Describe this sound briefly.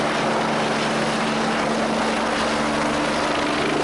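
Kawasaki BK117 twin-turbine medical helicopter descending to land close by: a loud, steady clatter of rotor blades over turbine whine.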